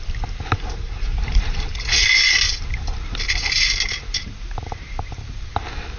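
Stones and gravel rattling in a perforated stainless-steel sand scoop as it is shaken to sift the catch, in two short bursts about a second apart, with small clinks of stones against the steel.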